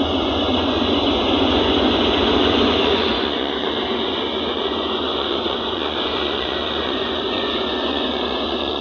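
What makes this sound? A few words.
diesel locomotive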